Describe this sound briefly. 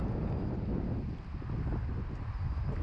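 Wind buffeting the microphone in a loud, uneven rumble, with light crinkles and ticks from a plastic bait bag being handled.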